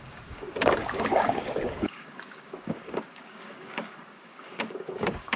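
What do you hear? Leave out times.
Canoe paddle strokes in calm water.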